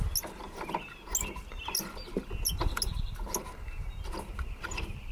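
Sparse, irregular small metallic clicks and scrapes as a tie rod end is turned by hand along its reverse-threaded rod to adjust wheel toe, over a low rumble.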